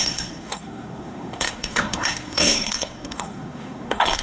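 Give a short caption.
Torque wrench ratcheting on a truck wheel's lug nuts.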